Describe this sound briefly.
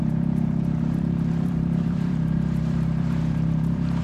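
Small boat's outboard motor running at a steady, unchanging speed, a constant low drone.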